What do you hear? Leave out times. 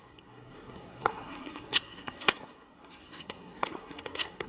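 Tennis rally on a hard court.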